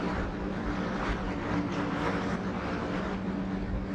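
Steady background hum with a constant low drone, over faint strokes of a marker drawing a line on a whiteboard.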